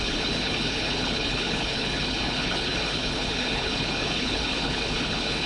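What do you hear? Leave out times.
Hot air rework station blowing a steady hiss of hot air, preheating a graphics card's circuit board so that the connector's solder melts for desoldering.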